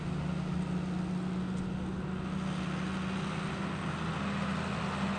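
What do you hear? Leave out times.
Case MXM 155 Pro tractor's diesel engine running steadily under load while pulling a disc cultivator through the soil.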